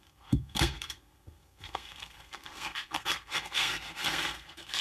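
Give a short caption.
Plastic vapor barrier sheeting rustling and crinkling as it is pulled up and smoothed against a wall, with a few sharp snaps as it is fastened.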